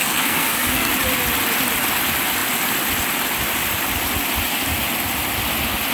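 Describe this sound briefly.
Shallow stream water rushing over a rock slab and small rocky cascades, a steady even rush.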